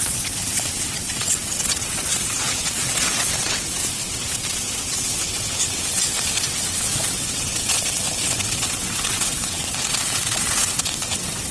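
Slices of meat sizzling steadily on a wire mesh over a charcoal fire, with a few small sharp pops and crackles.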